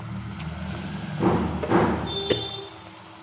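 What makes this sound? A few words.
frying oil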